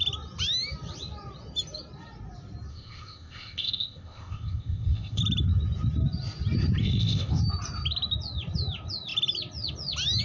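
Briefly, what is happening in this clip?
Female canary in breeding condition giving short 'cuit cuit' chirps, each a quick downward sweep, sometimes single and sometimes in fast runs of several, at irregular gaps.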